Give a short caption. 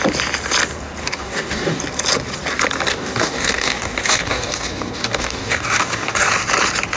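A folded sheet of paper being unfolded and handled.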